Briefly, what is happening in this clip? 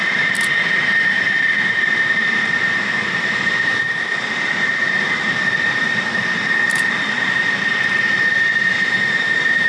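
F-16D fighter jet's engine running at taxi power: a steady high-pitched whine over a broad rush of jet noise.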